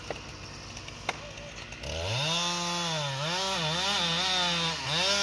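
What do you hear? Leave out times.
Ported Husqvarna 395XP chainsaw idling low.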